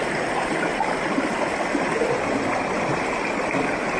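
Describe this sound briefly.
Jemez River running shallow over rocks: a steady rush of flowing water.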